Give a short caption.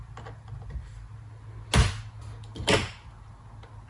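Plastic bottom cover of a Dell Latitude 5480 laptop being pried off with a plastic spudger.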